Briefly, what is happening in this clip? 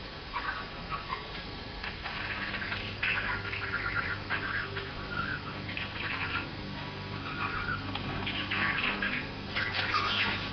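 Budgerigar warbling and chattering quietly, in short runs of scratchy chirps with pauses between them and a few sharp ticks.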